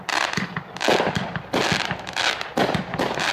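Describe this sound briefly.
A 36-shot, 500-gram consumer firework cake firing.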